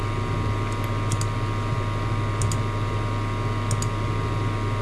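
Computer mouse clicked several times, sharp single clicks a second or so apart, over a steady low electrical hum.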